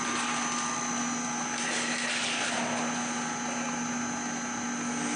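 A steady low hum with a faint high whine above it, as room tone. A brief faint rustling noise comes about two seconds in.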